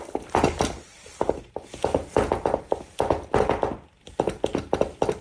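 Clusters of rapid clicks and taps, in bursts about a second apart, from a small plastic light-up toy fan being handled.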